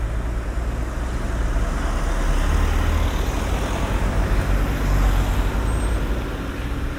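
Street traffic at an intersection: a car passing close by, its engine and tyre noise swelling over a few seconds and then easing, over a low rumble.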